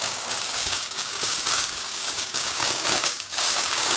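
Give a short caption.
Aluminium foil crinkling and crackling as hands press it down and crimp it around the edges of a roasting tray, in continuous bursts with a few short breaks.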